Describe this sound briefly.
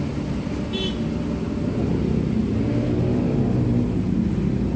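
A motor vehicle engine running steadily.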